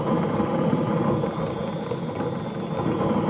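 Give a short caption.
Power drill spinning a flexible rotary brush rod through a clogged dryer vent, the rod whipping in the vent cap as lint and debris are thrown out.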